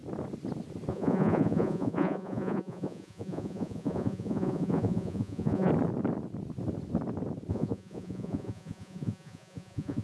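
Wind buffeting the camera microphone in gusts, a rough rumbling rush that surges and eases, loudest around one and a half and five and a half seconds in.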